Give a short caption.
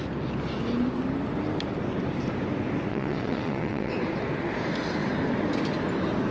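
Steady wind and road noise from riding an e-bike at low speed, with traffic in the background.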